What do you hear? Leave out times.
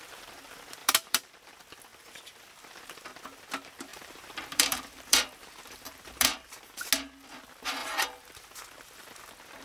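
Sharp clicks, knocks and rustles of camping gear being unpacked and set up, including the panels of a folding aluminium camp table, scattered irregularly over a steady hiss of falling rain.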